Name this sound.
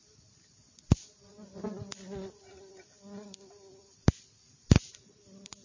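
fly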